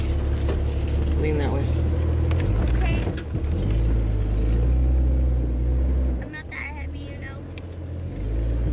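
Vehicle engine running at low revs as it crawls along an overgrown trail: a deep, steady drone whose pitch steps up and down a few times and drops back for a couple of seconds about six and a half seconds in.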